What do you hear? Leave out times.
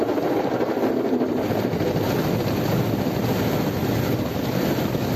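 Automatic car wash heard from inside the car cabin: a loud, steady rush of water jets spraying the windshield over the running wash machinery.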